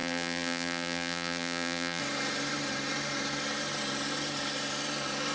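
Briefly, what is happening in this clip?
Turbocharged diesel engine of a John Deere Pro Farm pulling tractor running hard and steady under full load as it drags the weight sled.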